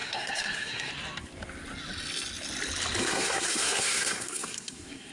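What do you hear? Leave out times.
Sounds of a bass being landed into a fishing boat.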